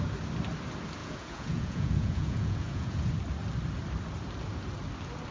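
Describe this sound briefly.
Heavy downpour in a thunderstorm: a steady, dense hiss of rain.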